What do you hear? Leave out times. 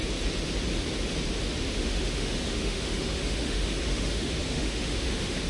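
Steady rushing of river white water below a dam, a loud, even noise with a deep rumble underneath.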